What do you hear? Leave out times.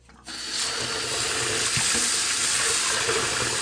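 A wooden spoon stirring and scraping a thick red pepper seasoning paste in a small glass bowl, with light clicks against the glass.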